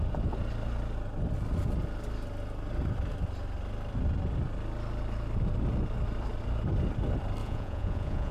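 Hero XPulse 200 4V's single-cylinder engine running at low revs with uneven, surging throttle.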